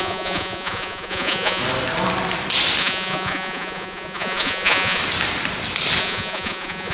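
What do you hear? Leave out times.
A man talking, with scattered sharp taps and thuds from the arm contact and footwork of a Wing Tsun blocking drill on a wooden floor.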